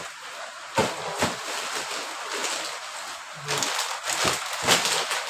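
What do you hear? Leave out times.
Plastic packaging crinkling and rustling as wrapped packs are pulled out of a cardboard carton and handled.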